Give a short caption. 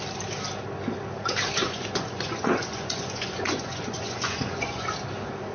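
Red wine being poured from a jug over raw chicken pieces and vegetables in stainless steel pans: a trickling, splashing pour with scattered drips.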